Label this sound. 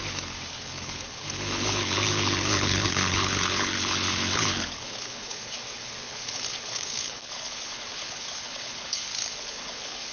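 hummingbird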